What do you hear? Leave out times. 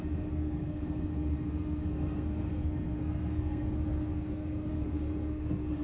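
Steady rumble of a moving vehicle heard from inside its cabin.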